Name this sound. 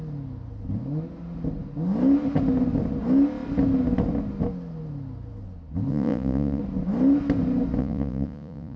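car exhaust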